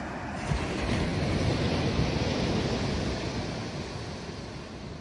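Atlantic surf: a wave breaks on the beach, a noisy wash that swells about half a second in and dies away over the next few seconds.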